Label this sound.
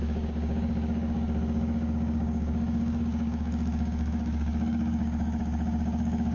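motorcycle engine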